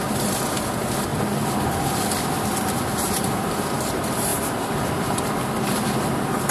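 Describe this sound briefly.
Steady engine and tyre noise inside the cabin of a 2007 Subaru Forester with its flat-four engine, driving slowly over a snow-covered dirt track, with a few faint light ticks along the way.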